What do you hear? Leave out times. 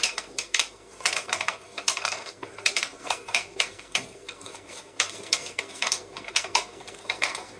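Half a lime being twisted and pressed on a plastic hand citrus juicer.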